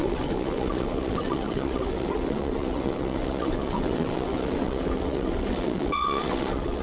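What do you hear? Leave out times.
Class 66 diesel locomotive heard from its cab while under way.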